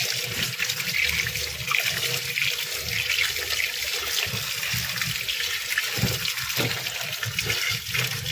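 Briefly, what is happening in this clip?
Kitchen tap running onto white radishes in a plastic colander while a hand rubs and turns them, washing off the soil, with low knocks of the radishes being handled.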